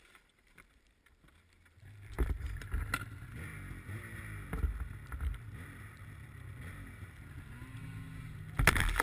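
Snowmobile engine opening up about two seconds in and running under throttle through deep powder, its revs rising and falling, with a few hard knocks. Near the end comes a loud rushing, buffeting burst as snow covers the camera.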